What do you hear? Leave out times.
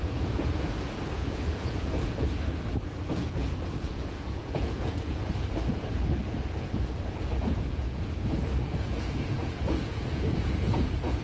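A passenger train running along, heard from on board: a steady low rumble with scattered clicks from the wheels on the rails.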